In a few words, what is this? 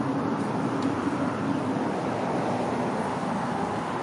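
background noise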